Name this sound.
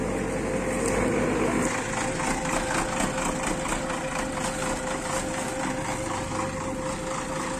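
backhoe loader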